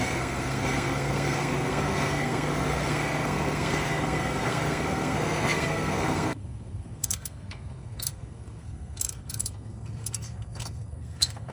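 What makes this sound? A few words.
hand tools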